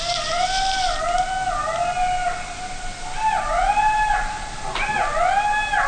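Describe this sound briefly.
A pack of golden jackals howling and yipping together, many overlapping wavering calls that rise and fall in pitch.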